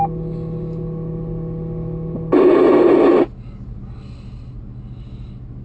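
Amateur radio receiving a repeater between transmissions: a steady hum from the open channel, a short beep about a third of half a second in, then about a second of loud static that starts and stops abruptly as the repeater drops its carrier, a squelch tail, followed by faint hiss.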